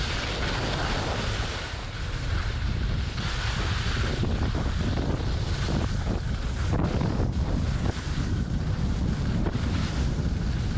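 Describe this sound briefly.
Wind buffeting the microphone of a downhill skier, a steady low rumble.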